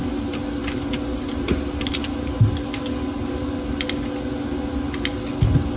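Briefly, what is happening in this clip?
Scattered light metal clicks and a few dull knocks from a socket on a long extension bar being turned by hand, spinning out a loosened alternator mounting bolt. A steady hum runs underneath.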